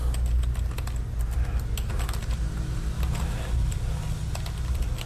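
Computer keyboard typing: irregular keystroke clicks as a terminal command is entered, over a steady low hum.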